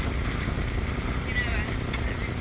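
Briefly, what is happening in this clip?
Wind on the microphone and water rushing past the hull of a small sailboat heeled over and driving through choppy water.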